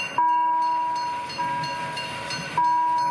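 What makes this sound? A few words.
crossing bell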